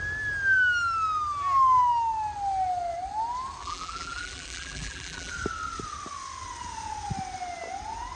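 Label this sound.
siren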